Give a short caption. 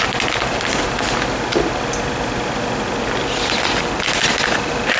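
Thin clear plastic bag crinkling as it is handled.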